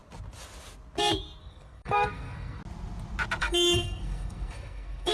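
Toyota car horns, heard from inside the cabin, sounding four short honks as the steering-wheel horn pad is pressed. The third honk, about three and a half seconds in, is the loudest and longest.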